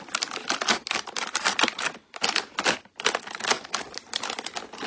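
Plastic feeding bottles and sealed teats being handled and packed back into a cardboard box: a busy run of small clicks, taps and plastic crinkles, with a few brief pauses.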